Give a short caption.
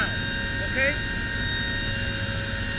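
Four-engine turboprop drone of a C-130J in flight, heard from inside the cargo hold: a steady din with several constant tones that do not change, and a few light knocks.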